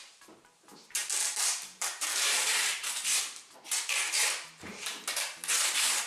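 Clear adhesive tape being pulled off the roll in a string of tearing rips, several strips one after another.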